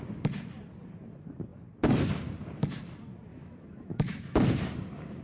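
Aerial firework shells bursting: two loud booms about two and a half seconds apart, each dying away in a long rolling echo, with three lighter, sharper bangs in between.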